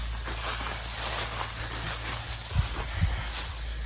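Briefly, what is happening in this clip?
Footsteps through grass, with a low steady rumble of wind on the microphone and scattered small clicks.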